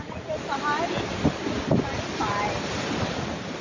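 Wind blowing across a phone microphone outdoors, a steady rushing noise, with a few short thumps, one near the start and one about two seconds in.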